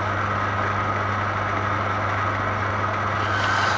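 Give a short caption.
Roher belt and disc sander running steadily with a low motor hum.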